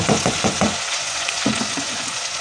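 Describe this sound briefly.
Okra, onion and tomato sizzling as they fry in a non-stick wok.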